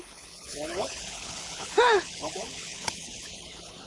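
Short wordless voice sounds: a brief one about a second in and a louder one that rises and falls about two seconds in, followed by a few small ones. A faint steady rush of a small garden waterfall runs underneath. A single sharp click comes just after three seconds.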